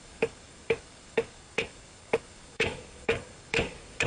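Metal being struck with a hammer in steady blows, about two a second, each with a short metallic ring. The blows grow louder and ring longer in the second half.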